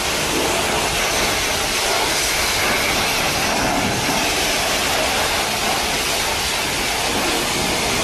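Self-service car wash pressure wand blasting a jet of water onto a car's bodywork: a loud, steady hiss of high-pressure spray.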